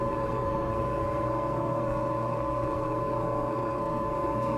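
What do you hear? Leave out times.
Egg incubator running with a steady, unchanging hum.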